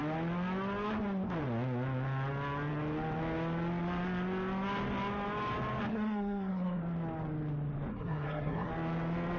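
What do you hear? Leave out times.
Rally car engine heard from inside the cabin: held at steady revs.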